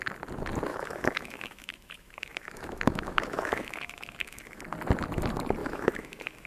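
Close-up ASMR trigger sounds from hands working an object near the microphone: scattered sharp taps and clicks over swells of crackly rustling.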